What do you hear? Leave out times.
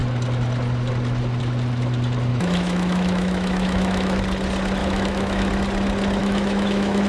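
Belt-driven threshing mill running with the Fordson tractor that powers it: a steady droning hum.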